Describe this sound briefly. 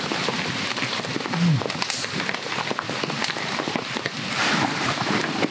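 Heavy rainy-season rain falling steadily, a dense even hiss peppered with sharp ticks and pops.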